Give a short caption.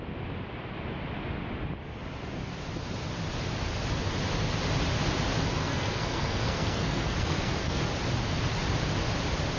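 Steady roar of Niagara Falls, a dense rushing noise of heavy water falling into the gorge.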